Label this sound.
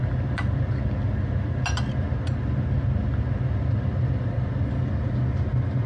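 spoon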